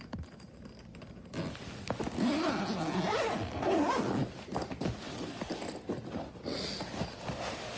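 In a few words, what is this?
zipper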